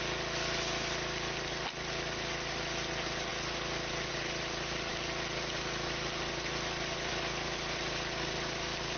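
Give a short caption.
An engine-driven water pump running steadily.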